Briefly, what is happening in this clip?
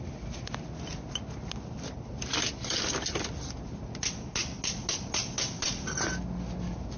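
Hammer striking a small steel brake clip held in vise grips against concrete, bending it back into shape.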